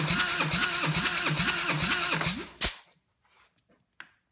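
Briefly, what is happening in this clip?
2001 Harley-Davidson Fat Boy's Twin Cam 88B V-twin turned over on its starter for a compression test, with a compression gauge screwed into a plug hole.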